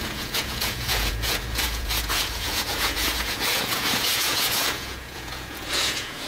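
Paper towel rustling and rubbing as cutting oil is wiped off a freshly threaded steel rod, in soft irregular strokes that are loudest about four seconds in, over a faint low hum.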